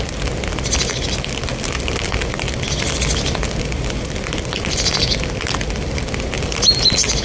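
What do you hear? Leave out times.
Rain falling in scattered drops, heard as irregular pattering and dripping.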